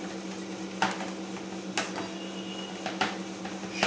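Small steel bowl pressing and patting sticky barfi mixture flat in a steel plate: soft irregular taps and light scrapes about once a second, over a steady low hum.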